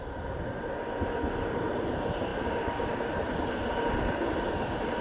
Sound effects > Vehicles
Tram 2025-11-02 klo 13.27.56
Sound recording of a tram passing by. Recording done in Hallilan-raitti, Hervanta, Finland near the tram line. Sound recorded with OnePlus 13 phone. Sound was recorded to be used as data for a binary sound classifier (classifying between a tram and a car).